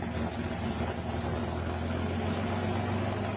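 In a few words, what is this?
aircraft engine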